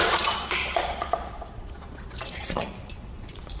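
A wiring harness being handled: a few sharp clicks and rustles of plastic connectors and braided loom in the first second and a half, then quieter handling.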